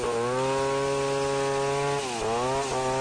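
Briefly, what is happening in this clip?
Stihl 070 two-stroke chainsaw ripping lengthwise through acacia mangium at high revs.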